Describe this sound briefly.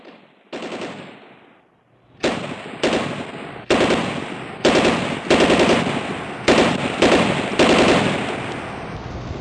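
Fireworks going off.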